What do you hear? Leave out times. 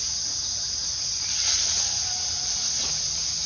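Steady high-pitched drone of insects in tropical forest, with a few brief calls over it.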